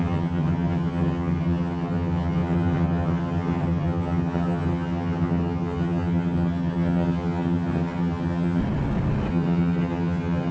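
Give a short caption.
Ford Escort ZX2's four-cylinder engine running on its stock exhaust at highway speed, heard from inside the cabin over loud road and wind noise.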